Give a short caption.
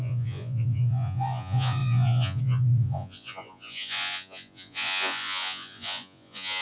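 Close-up chewing and crunching of fried tilapia and rice eaten by hand, with wet mouth clicks and smacks.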